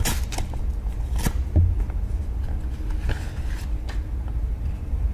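Paper envelope being handled, with a card drawn from it. There are a few short rustles and scrapes in the first second and a half and another cluster about three to four seconds in.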